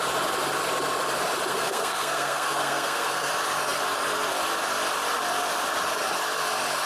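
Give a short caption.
Reciprocating saw driving a pruning-saw blade through a green limb, sped up fourfold, so the motor comes through as a steady pitched drone over rasping cutting noise.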